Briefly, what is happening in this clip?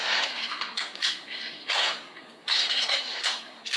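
Lumps of hardwood charcoal clattering as they are dropped by hand into metal chimney starters: an irregular run of hard clinks and knocks, some louder than others.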